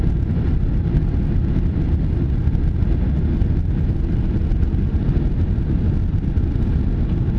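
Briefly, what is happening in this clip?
Steady low rumble of an airliner's cabin noise during descent on approach to landing. The level stays even throughout.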